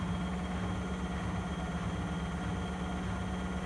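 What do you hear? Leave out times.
Vestel CMI 9710 front-loading washing machine spinning its drum in the spin cycle.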